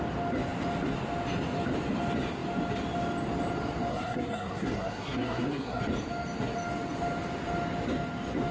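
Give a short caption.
Tokyo Metro Ginza Line 1000-series train rolling slowly over a level crossing, its wheels clacking regularly over the rail joints, while the crossing's warning alarm sounds as a steady tone.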